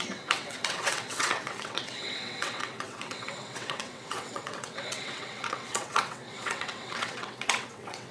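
Plastic vacuum-sealer bag crinkling as it is held open and a metal spoon is worked inside it, giving irregular sharp crackles and clicks.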